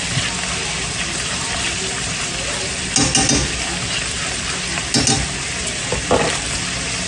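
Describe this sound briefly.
Head-on shrimp frying in garlic butter in a stainless steel sauté pan, a steady sizzle.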